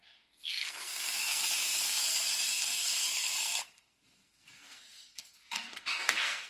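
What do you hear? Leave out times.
Aerosol can of whipped cream spraying.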